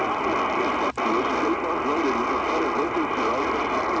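AM broadcast speech through a Qodosen DX-286 portable radio's small speaker, thin and mixed with static. It cuts out sharply for an instant about a second in as the radio steps from 810 to 820 kHz, then another station's talk and static carry on.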